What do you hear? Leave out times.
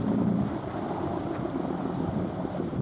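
Wind buffeting the microphone over choppy sea waves washing against a concrete pier, in gusts that rise and fall.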